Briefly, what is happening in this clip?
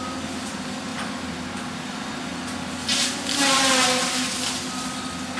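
Cat 573C tracked feller buncher running steadily.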